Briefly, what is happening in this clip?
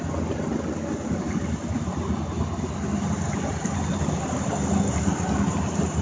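Jeep engine running steadily, growing gradually louder over the stretch.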